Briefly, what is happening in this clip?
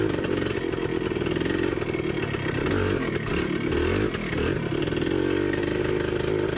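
Yamaha IT400 two-stroke enduro dirt bike engine running continuously as the bike is ridden along a trail.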